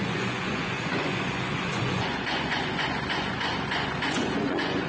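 Hoist chain and lifting gear clanking: a quick run of about eight sharp metallic knocks, roughly three a second, over steady background noise.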